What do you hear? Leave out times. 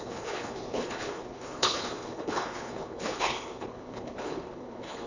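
Eating sounds from fried food taken by hand out of a paper-lined takeout container: irregular crinkling of paper and crunching.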